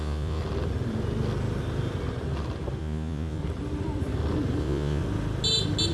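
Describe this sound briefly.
Street traffic of motorbikes and cars, a steady low rumble.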